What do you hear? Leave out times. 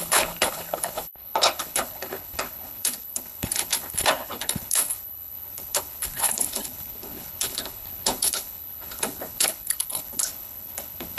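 Irregular clicks, clacks and light knocks of plastic clips, connectors and metal parts being unclipped and handled while an engine bay is stripped.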